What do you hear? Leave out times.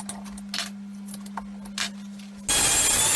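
Light clicks and taps of metal parts being fitted by hand over a low steady hum.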